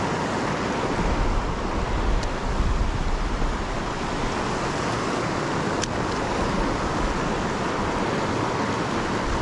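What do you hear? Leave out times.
River water rushing steadily over a shallow riffle.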